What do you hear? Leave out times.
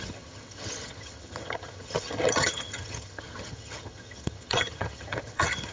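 Steel hoe blade chopping into tree roots and packed dirt.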